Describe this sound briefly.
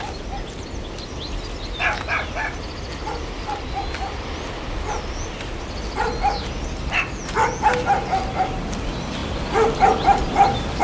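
A dog barking in several short runs, the last a quick series of about five barks, over a steady low background hiss with a few faint high chirps of birds.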